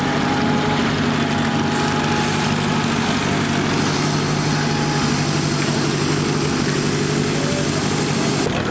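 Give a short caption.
Vintage half-track car's engine running with a steady low hum as it drives slowly past, over a general din of running machinery.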